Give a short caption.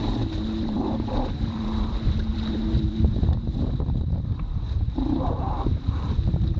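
Wind buffeting the microphone of a camera mounted on a foiling sailing dinghy, with water rushing and splashing past the hull.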